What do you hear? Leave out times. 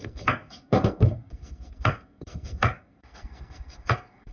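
A chef's knife chopping on a wooden cutting board as carrot is cut into thin matchsticks.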